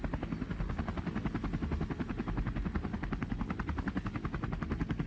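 Ambulance rescue helicopter in flight, heard from inside the cockpit: a steady, fast, even pulsing from the rotor over a constant low drone.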